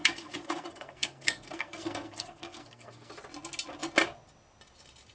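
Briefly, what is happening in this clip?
Cooking handling sounds at an aluminium pressure cooker.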